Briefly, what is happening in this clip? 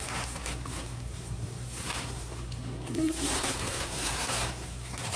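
Groceries being unpacked: bags and packaging rustling and items knocking, in irregular bursts over a steady low hum.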